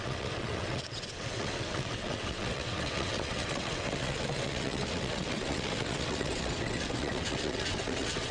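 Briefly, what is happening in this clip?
Northern Rail Pacer diesel multiple unit approaching and passing close by, its underfloor diesel engine running with a steady low note under the rolling noise of the train.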